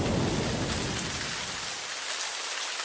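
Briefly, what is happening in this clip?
Thunderstorm with steady heavy rain.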